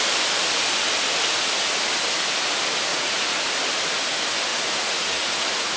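A steady, even outdoor hiss with no distinct events, with a few soft low bumps near the end.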